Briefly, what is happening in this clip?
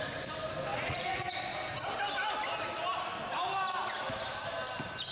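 Basketball game in a large echoing gym hall: players' shouts and chatter go on throughout, with a basketball bouncing on the hardwood floor as it is dribbled, in a series of sharp knocks.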